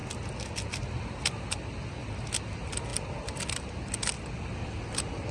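Plastic Rubik's cube being turned quickly during a solve, its layers clicking in irregular runs of a few sharp clicks a second. Behind them is a steady rushing of the river.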